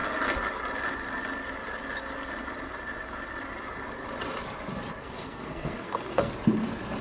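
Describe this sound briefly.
Stones clacking and knocking against each other as they are loaded into a builder's bulk bag, over a steady motor hum.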